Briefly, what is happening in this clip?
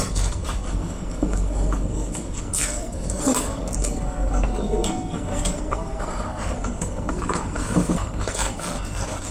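Close-miked chewing and wet mouth sounds of someone eating chickpea curry and puri, with scattered short clicks and soft taps from a spoon and from puri being torn by hand.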